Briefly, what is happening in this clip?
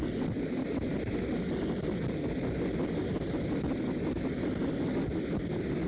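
Steady rush of wind and train running noise, heard from an open carriage window of a fast-moving steam-hauled train.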